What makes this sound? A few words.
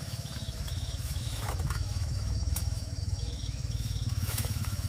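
rumble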